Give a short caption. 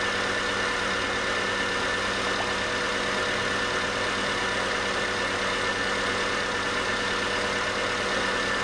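Coolant trickling and dripping through a plastic funnel into the radiator filler neck, with small clicks.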